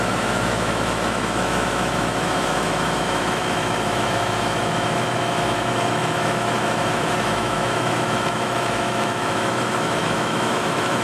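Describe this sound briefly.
Pipistrel Sinus motorglider's engine and propeller running steadily in flight, heard from inside the cockpit, with a steady drone of several held tones over a rushing noise.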